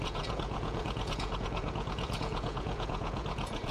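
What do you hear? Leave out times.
1943 John Deere Model B's two-cylinder engine idling with an even, popping exhaust beat, heard close to its exhaust stack.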